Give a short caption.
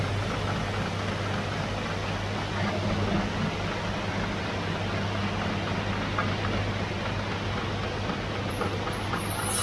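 Electric lens-grinding machines running with a steady hum as their wheels spin.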